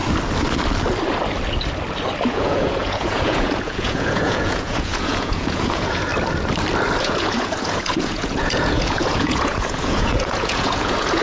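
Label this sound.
waves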